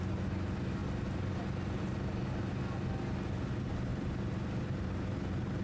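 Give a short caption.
Steady drone of a vehicle's engine and road noise heard from inside the cabin while driving, a constant low hum.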